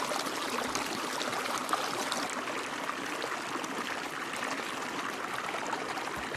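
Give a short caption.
Small mountain brook running and splashing over rocks: a steady rushing of water.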